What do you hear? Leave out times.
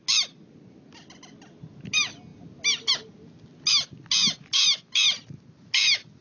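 Southern lapwings (quero-quero) giving sharp, high, repeated calls in clusters.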